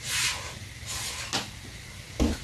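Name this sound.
paper towel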